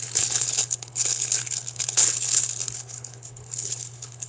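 Clear plastic snack-cake wrapper crinkling in irregular bursts as it is pulled open by hand, thinning out over the last second or two.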